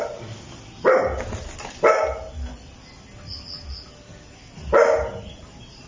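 A dog barking in several short, separate barks, spaced a second or more apart.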